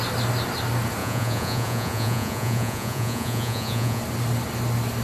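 A steady low hum that pulses a few times a second, with faint high chirps now and then.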